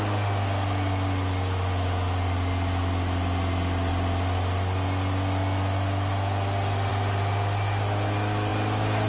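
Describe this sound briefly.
Freshly built 1600cc VW air-cooled flat-four engine running steadily on a run stand.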